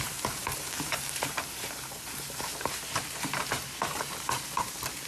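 Ground beef and onion sizzling in a hot nonstick frying pan while being stirred with a wooden spatula: a steady sizzle with sharp clicks and knocks of the spatula on the pan, the loudest a few times in the second half.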